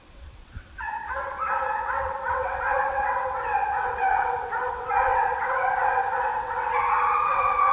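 A pack of deer hounds baying together, several voices overlapping in long drawn-out calls, starting about half a second in and building. The sound of hounds in full cry, running a deer hard.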